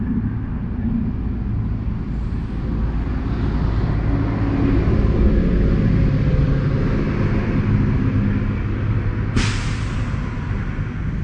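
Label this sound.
vehicle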